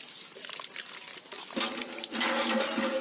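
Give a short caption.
Water splashing as a hand swishes chopped pumpkin pieces in a pot of water.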